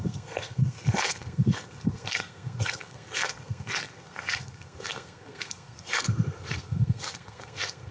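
Footsteps crunching on a dry dirt path, about two steps a second, growing slightly fainter as the walker moves away.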